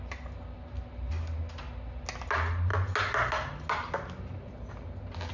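A quick run of about six sharp clicks and light metal clanks over a second and a half, from hands working a spray bottle and the metal grill it sits at.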